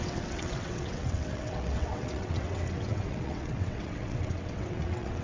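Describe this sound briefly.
Egg and seafood mixture sizzling in a hot cast-iron pan over a lit gas burner.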